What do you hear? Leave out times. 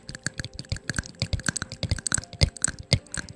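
Close-miked ASMR mouth sounds.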